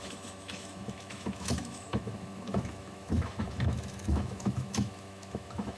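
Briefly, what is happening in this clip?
Hornady Lock-N-Load AP progressive reloading press being cycled by hand: repeated metallic clicks and clacks as the ram strokes, the shellplate indexes and cases and bullets are set in, over a steady hum.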